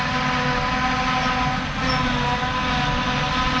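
Claas Jaguar 940 self-propelled forage harvester at work chopping grass: engine and chopping machinery running steadily with a loud, multi-pitched whine over a low rumble.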